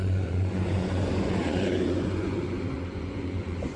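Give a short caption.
Class 175 diesel multiple unit pulling out and departing.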